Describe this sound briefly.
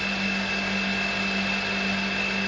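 CNC milling machine spindle running at a steady speed with a constant high whine, feeding a small sharp cutter slowly into a headphone cable plug.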